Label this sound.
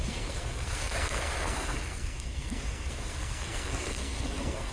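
sea waves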